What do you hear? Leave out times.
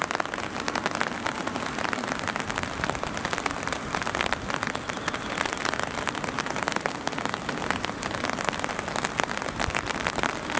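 Steady rain falling and pattering on surfaces, a dense, even spatter of drops.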